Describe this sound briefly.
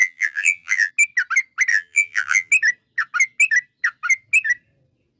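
Yellow-vented bulbul singing loudly.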